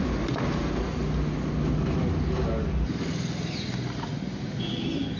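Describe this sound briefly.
New diesel fuel filter element being handled and pushed onto its plastic housing cap.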